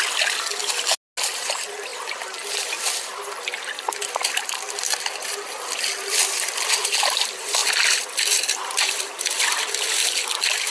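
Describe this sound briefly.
Shallow water trickling and sloshing in a drainage channel, with frequent sharp splashes as sticks and debris are pulled out of the clog and the water is stirred with a pole.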